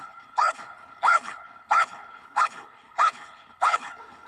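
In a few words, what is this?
dog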